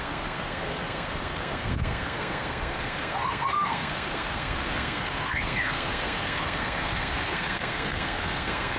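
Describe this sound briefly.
Steady rushing noise like running water.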